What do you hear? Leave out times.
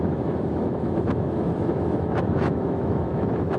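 Motorcycle running at a steady cruising speed on the road, its engine hum steady under wind rushing over the microphone.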